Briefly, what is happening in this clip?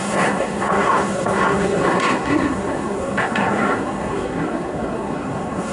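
Garlic paste and whole spices sizzling in hot oil in a large aluminium pot, with a long metal paddle scraping and clinking against the pot as it is stirred.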